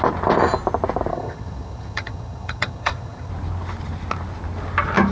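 Hand tools clicking and clinking: a sharp click, then a quick even run of about ten clicks, then scattered single clicks, over a low steady hum.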